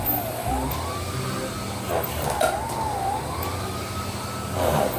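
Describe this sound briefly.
Siren wailing, its pitch sweeping slowly up and down, over a steady background rumble. Two sharp knocks cut in.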